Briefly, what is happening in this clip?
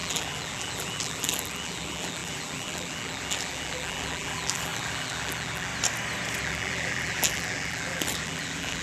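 Steady low drone of a diesel-driven straddle carrier (girder transporter) running as it moves with a precast concrete box girder, over a wash of site noise with a few sharp clicks.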